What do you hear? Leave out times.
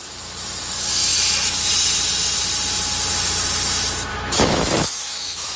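CNC plasma torch cutting 14-gauge steel at 45 amps: a steady harsh hiss of the arc and cutting air over a low hum.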